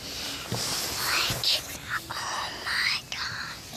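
A child whispering in a run of short, breathy syllables, with a few sharp hissing sounds.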